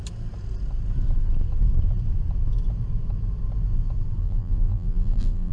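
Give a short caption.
Car's engine and road noise heard from inside the cabin through a dashcam microphone.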